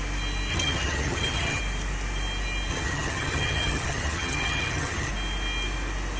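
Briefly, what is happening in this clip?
Heavy construction machine's engine running steadily with a low rumble.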